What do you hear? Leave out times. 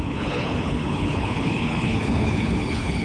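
Helsinki Metro M300 electric train pulling into the platform: a steady rumble of wheels on rails, with several high whining tones that fall slowly in pitch as the train slows.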